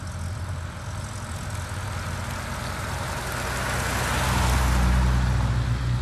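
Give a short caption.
Show cars driving out one after another with their engines running.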